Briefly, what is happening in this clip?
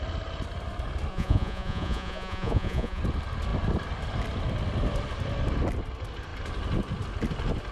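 Single-cylinder dual-sport motorcycle engine running at low revs on a rough off-road trail, its note rising and falling as the throttle is worked.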